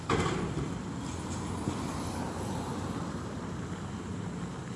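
CAT excavator's diesel engine running steadily as its demolition grapple tears into the building, with a loud crash of breaking debris just after the start, followed by crunching and scraping.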